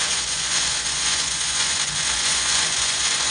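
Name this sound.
welding arc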